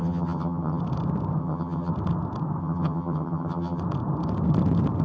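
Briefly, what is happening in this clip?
Ford Mondeo Mk3 heard from inside the cabin: steady engine and road noise from the car on the move.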